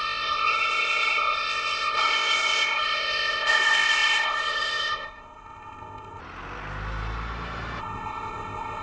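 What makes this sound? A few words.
fire engine siren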